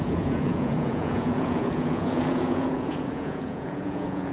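Super late model race cars' V8 engines running together on the track, a dense, loud engine drone that eases off slightly about three seconds in.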